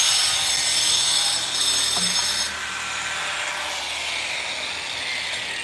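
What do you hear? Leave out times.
Angle grinder with a thin cutting disc cutting around a plastic pipe, a high gritty whine as the disc bites.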